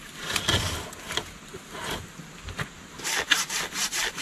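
Hand tool scraping or sawing on a wooden stick. After some scattered rustling, regular strokes set in about three seconds in, about three a second.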